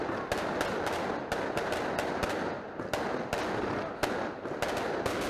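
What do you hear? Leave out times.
Firecrackers going off in a long, rapid run: many irregular sharp cracks over a continuous crackle, with no break.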